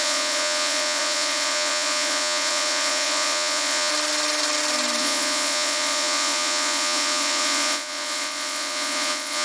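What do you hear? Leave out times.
Small bench metal lathe running.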